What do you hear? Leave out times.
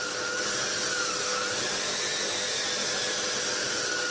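An angle grinder spinning a spindle-sander drum runs steadily.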